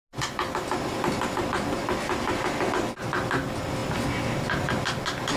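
A rapid series of light clicks or taps, about four a second, with a brief break about halfway.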